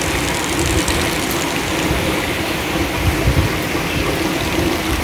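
Steady rain falling on wet pavement and parked cars, with water running and trickling. A low rumble comes and goes, most noticeably a little past halfway.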